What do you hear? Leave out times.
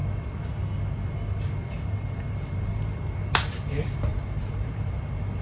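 Kitchen handling noise over a steady low hum.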